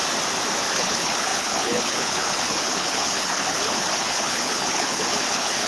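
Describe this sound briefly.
Steady, even rushing noise like running water, at a constant level throughout.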